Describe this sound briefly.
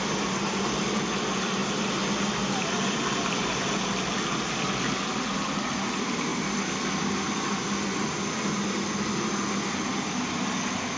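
Steady, loud machine roar of a commercial kitchen's lit gas wok range and its blowers, with a low steady hum underneath.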